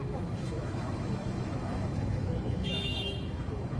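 Street traffic and crowd voices, with a short, high-pitched horn toot about three seconds in.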